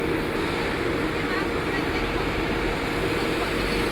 South Henan Road, Shanghai - Large truck
Large truck tires are changed, Traffic Sound, Binaural recording, Zoom H6+ Soundman OKM II